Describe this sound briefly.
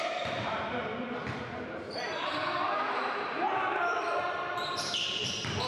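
Basketball game sounds in a gymnasium: a ball bouncing on the hardwood court among players' voices, echoing in the hall.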